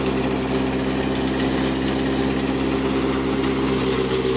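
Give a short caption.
Tractor-powered wheat thresher running continuously: a steady, even mechanical drone from the engine and the belt-driven threshing machine.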